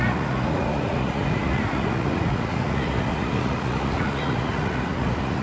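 Steady low outdoor background rumble, like distant traffic, with a few faint short chirps.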